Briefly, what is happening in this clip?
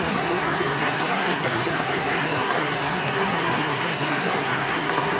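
Steady, even rushing background noise with no speech, and a few faint clicks scattered through it.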